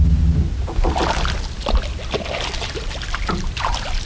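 A hooked bass splashing and thrashing at the water's surface beside a boat, a run of irregular splashes with a louder one near the end. A steady low hum cuts off about half a second in.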